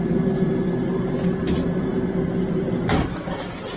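Ultenic K20 dual-basket air fryer running with a steady fan hum. About three seconds in there is a single sharp clack as a basket is pulled out, and the hum dies away as the fryer pauses.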